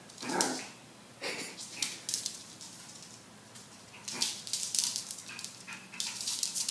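A small white fluffy dog gives a couple of short, wary barks at an object on the floor that it is afraid of, then a run of quick scrabbling clicks, like claws on the tile floor as it dashes around.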